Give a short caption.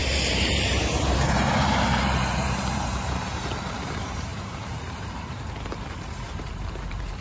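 A car passes on the wet road.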